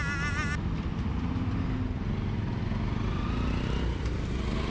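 Motorcycle engine running under way, with heavy wind rumble on the helmet-camera microphone and a faint rising pitch in the second half as the bike speeds up. A wavering shouted yell from a pasted-in meme clip cuts off abruptly under a second in.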